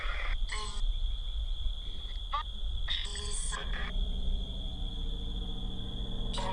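Spirit box sweeping radio stations: short, broken bursts of static and clipped fragments of sound from its speaker, over a steady high insect trill.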